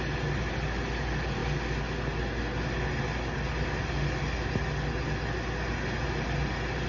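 Hobart LXER undercounter commercial dishwasher running: a steady low motor hum under an even rushing noise.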